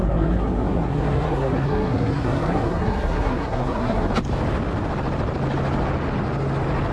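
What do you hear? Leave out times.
Helicopter in flight heard from on board: a steady drone of rotor and engine with a rush of air noise.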